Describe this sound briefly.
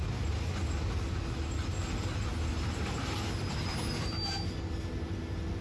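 State Railway of Thailand passenger train rolling slowly through a station, heard from aboard: a steady low rumble of wheels and running gear on the rails, with a few sharp clicks.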